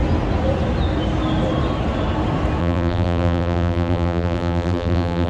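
Steady outdoor background noise with a low rumble and no clear single event, with a few faint short high chirps over it.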